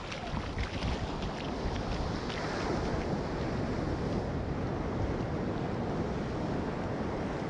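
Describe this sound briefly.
Ocean surf washing onto a sandy beach, a steady rush of breaking waves, with wind buffeting the microphone.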